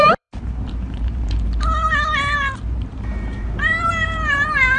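Grey kitten meowing twice in drawn-out, wavering calls, about two seconds in and again near the end.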